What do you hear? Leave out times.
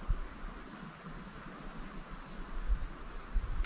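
Insect chorus: a steady, unbroken high-pitched trill.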